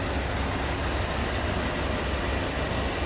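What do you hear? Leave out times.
Scania S730's 16-litre V8 diesel idling steadily, a low, even, pulsing hum.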